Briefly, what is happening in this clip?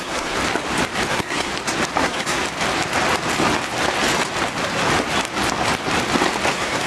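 Large hail, some stones tennis-ball size, falling with heavy rain: a dense clatter of hard impacts over the hiss of the downpour.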